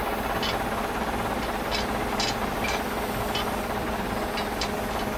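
Model tractor with a log-loader crane: a steady engine-like running noise, with scattered light clicks from the moving crane and logs.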